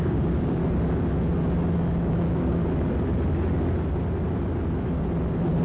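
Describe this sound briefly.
Steady drone inside the cabin of a Bombardier Q400 turboprop airliner in flight: the propellers' low hum, a few steady tones over a constant rushing noise.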